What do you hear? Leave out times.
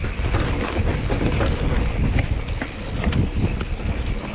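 Wind buffeting the microphone: a dense, rushing rumble that swells and dips unevenly.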